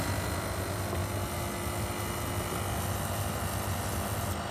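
A 100 V diesel oil burner running on a high blower setting: a steady rush of fan air and burning flame over a constant low hum.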